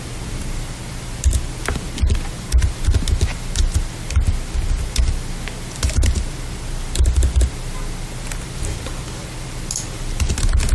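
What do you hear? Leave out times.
Typing on a computer keyboard: irregular runs of keystrokes with pauses between them, over a steady low hum.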